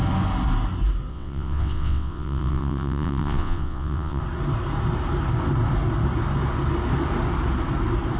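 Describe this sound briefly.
A car driving on a highway, a steady low rumble of engine and tyres on the road.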